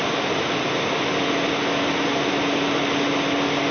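Blower door fan running steadily at full test speed: a loud, even rush of air with a steady hum. It is depressurizing the house to about minus 50 pascals for an air-tightness test, pulling around 900 cubic feet of air per minute.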